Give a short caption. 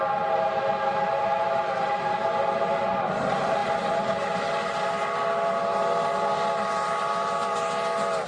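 Steam locomotive whistle of Black River & Western 2-8-0 No. 60: one long held blast.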